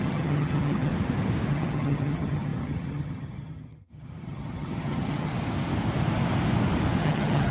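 Sea surf washing over shoreline rocks, a steady rushing noise heaviest in the low end. It fades almost to nothing about four seconds in, then swells back up.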